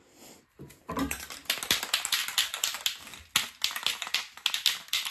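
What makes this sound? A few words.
newspaper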